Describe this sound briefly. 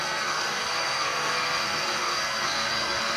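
Small electric motor of a SkyRC 1/4-scale RC motorcycle spinning steadily with a high whine, powered from a bench supply at its 1.5 A current limit. It is running unchecked because the control board is not controlling the motor.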